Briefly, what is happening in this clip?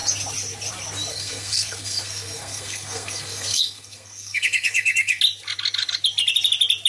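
Caged cucak kombo singing.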